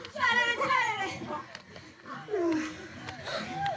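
Several voices cry out and moan without clear words, their pitch sliding up and down. The loudest is a high cry about half a second in; lower, drawn-out moans follow in the second half.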